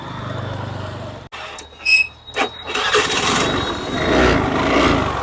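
A Honda Grazia scooter's single-cylinder engine being started: a short high beep and a click about one and a half seconds in, then the engine catches and runs.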